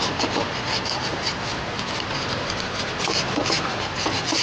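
Light rubbing and scraping by hand, with scattered small clicks and taps that come more often in the last second and a half.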